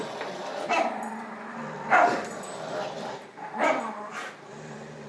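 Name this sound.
dog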